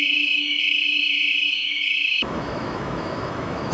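Night ambience of crickets trilling steadily, over a faint low held tone that fades about two seconds in. About two and a half seconds in, the trill cuts off to quieter room tone with a few faint, short chirps.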